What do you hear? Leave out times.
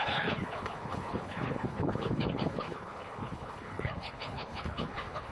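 Domestic geese honking several times.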